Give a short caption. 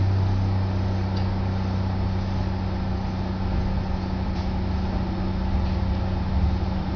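Steady low hum and rumble of an electric train running, heard from inside the carriage.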